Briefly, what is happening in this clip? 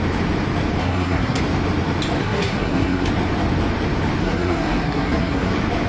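Steady, loud drone of a ship's engine-room machinery with a low hum, and short metallic clicks in small clusters as a spanner works the nuts on a pump strainer cover.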